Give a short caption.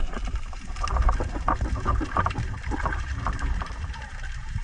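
Underwater sound through a camera housing.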